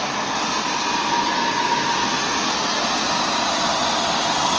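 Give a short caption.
Cleanfix TW 300 wash-vacuum (carpet and upholstery cleaner) running: a steady rushing of air with a faint whine.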